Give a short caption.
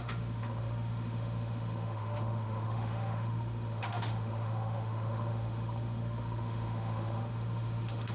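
JCB 3DX backhoe loader's diesel engine running steadily under load while the backhoe digs and loads sand.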